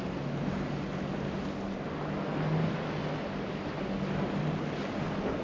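Flybridge sportfishing boat's engines running under way through rough inlet waves, a low drone that wavers in and out, over a steady rush of breaking surf and wind.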